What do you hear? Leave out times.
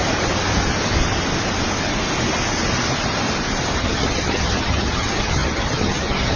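Steady rushing roar of a waterfall close by.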